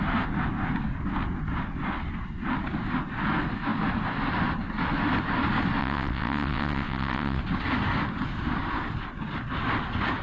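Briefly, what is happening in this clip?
Continuous low rumble and hiss with irregular crackles, from a river tug pushing through broken harbour ice, mixed with wind on the microphone.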